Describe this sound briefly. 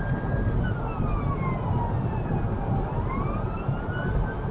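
Emergency response car's siren on a slow wail.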